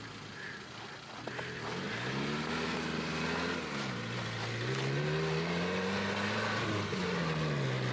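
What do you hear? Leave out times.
Suzuki Samurai engine revving up and down repeatedly as the jeep is driven hard across snow.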